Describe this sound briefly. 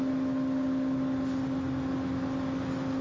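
Steady drone of a longline fishing boat's engine and deck machinery: one strong, even hum with fainter overtones over the rush of wind and sea.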